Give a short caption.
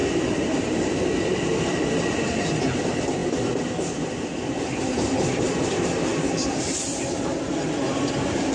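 Electric multiple-unit commuter train pulling out of the station.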